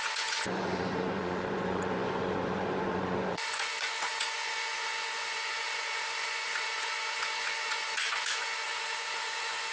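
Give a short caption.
Pointed marking tool scribing shoulder lines into a pine leg along a bevel gauge.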